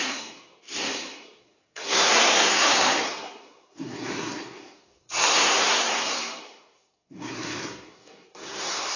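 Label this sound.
trowel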